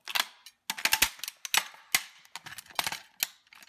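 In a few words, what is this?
toy car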